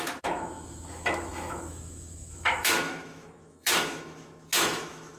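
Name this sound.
angle grinder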